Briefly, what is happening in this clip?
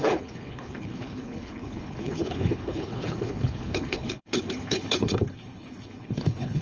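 Irregular clatter and knocks of utensils and food containers being handled, tongs against a steel mixing bowl and plastic tub, over a steady hiss.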